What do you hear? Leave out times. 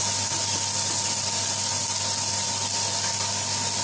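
Chopped onion sizzling in vegetable oil in a frying pan: a steady, even hiss over a constant low hum and a faint steady high tone.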